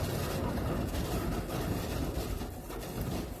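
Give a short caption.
Road and wind noise inside a moving car on the highway, a steady rumble with a fluctuating level as strong winds hit the vehicle.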